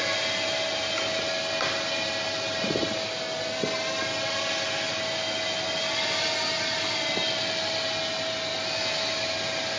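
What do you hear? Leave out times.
Blade Nano QX micro quadcopter in flight: its four tiny brushed motors and propellers whining, the pitch rising and falling as the throttle changes while it manoeuvres.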